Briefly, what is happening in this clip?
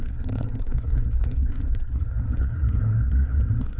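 1984 Mercedes-Benz 190E 2.3-8V's four-cylinder engine driving hard across a grass rallycross course, heard from a camera on the outside of the door. Its note runs under a loud, steady low rumble, with a few single clicks.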